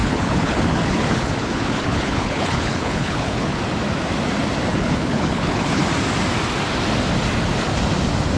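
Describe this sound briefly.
Sea surf breaking close by and foamy swash washing up and back over the sand, a continuous rushing wash that swells as each wave comes in.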